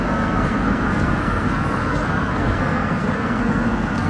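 Steady rumble of city traffic, with no single vehicle standing out.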